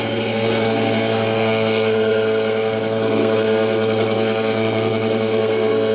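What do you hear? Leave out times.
Handheld angle grinder with a cutting disc running with a steady whine as it cuts through the top of a blue plastic barrel.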